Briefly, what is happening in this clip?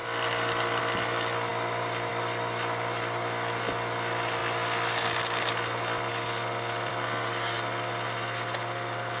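Aviation tin snips cutting the thin spring steel of a kataba saw blade, heard as irregular sharp snips and clicks.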